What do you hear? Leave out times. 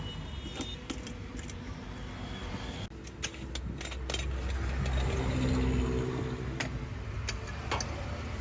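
Road traffic passing close by: a steady low rumble, with several vehicles rising and fading one after another. Now and then there are light clinks.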